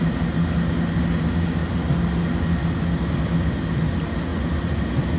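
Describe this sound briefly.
Local train running steadily along the track, heard from just behind the driver's cab: a continuous low running rumble and hum, with small clicks here and there from the wheels on the rails.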